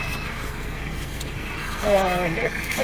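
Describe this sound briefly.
A farm tractor's engine running steadily while its front loader works close by, with a faint high beep-like tone that comes and goes.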